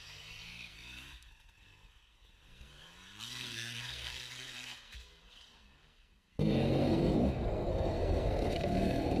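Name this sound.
dirt bike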